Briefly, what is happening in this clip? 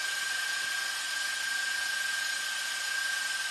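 Small electric cooling fan on the powered-up RC truck running with a steady high-pitched whine over a soft hiss.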